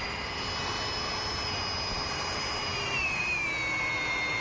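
Corded electric drill with a one-inch bit running steadily as it bores the pipe hole through the house wall. Its whine drops in pitch about two and a half seconds in as the bit comes under heavier load.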